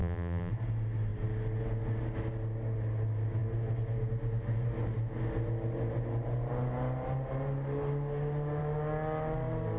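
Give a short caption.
Porsche 944 race car's inline four-cylinder engine heard from inside the cabin, pulling hard under acceleration with its pitch climbing steadily.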